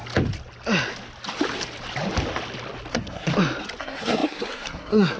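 A plastic kayak being paddled hard through shallow water: paddle strokes and splashes, with knocks of the paddle shaft against the hull. Short falling-pitch sounds recur with the strokes every half second to a second, and the noise eases off near the end as the kayak glides in.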